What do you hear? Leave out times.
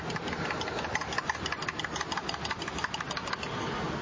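An engine running steadily with a fast, even pulse, among street noise, with a few short high-pitched tones here and there.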